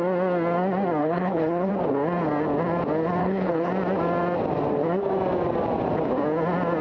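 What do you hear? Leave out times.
Motocross bike's engine heard from on board as it is ridden hard, its pitch climbing and dropping over and over as the throttle is opened and shut and the gears change, with steadier held stretches in between.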